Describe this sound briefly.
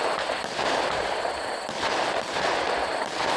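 A 100-shot fireworks cake firing in quick succession.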